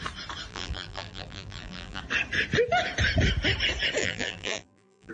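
A person laughing in rapid bursts, getting much louder about halfway through, then cut off suddenly near the end.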